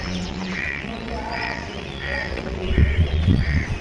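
Birds calling: one bird repeats a short call evenly, a little more than once a second, with thin high chirps from other birds over it. A low rumble on the microphone comes in near the end.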